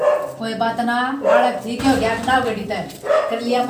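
A woman's high, drawn-out voice in several stretched phrases with short pauses, without clear words.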